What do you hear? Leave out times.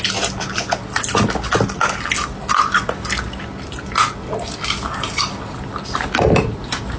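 A person eating raw oysters: close chewing and mouth sounds, mixed with scattered sharp clicks and clacks as the rough oyster shells are handled.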